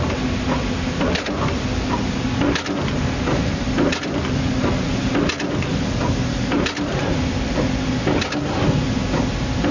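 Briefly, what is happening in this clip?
Universal Instruments 6241D axial-lead component inserter running at slow placement speed.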